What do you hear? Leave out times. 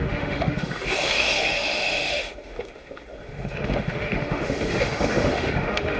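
Scuba diver breathing through a regulator underwater: a short hiss on each inhale.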